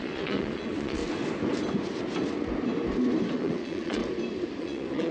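Enoden electric train passing close by, a steady rumble with its wheels clacking irregularly over the rail joints.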